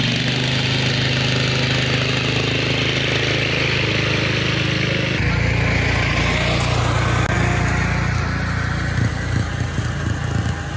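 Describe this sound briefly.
Small engine of a homemade 6x6 utility vehicle running as it drives off-road.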